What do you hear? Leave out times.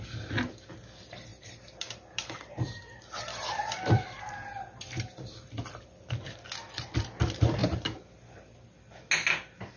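Hands rubbing salt into raw whole tilapia on a plate, with wet handling noise and scattered clicks and knocks of the fish and fingers against the plate.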